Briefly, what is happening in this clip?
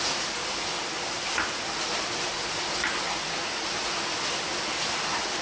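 Kitchen knife slicing a cucumber thinly on a wooden cutting board.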